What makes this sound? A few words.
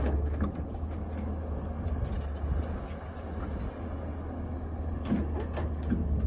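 excavator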